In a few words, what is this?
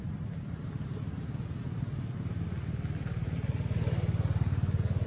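engine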